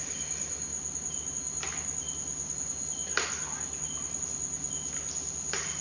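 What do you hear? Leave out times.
Eating a bowl of instant noodles with vegetables, using plastic chopsticks: scattered clicks and chewing.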